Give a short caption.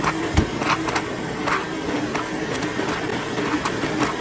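Top-loading high-efficiency washing machine filling: water gushing through the detergent dispenser into the drum over a steady machine hum.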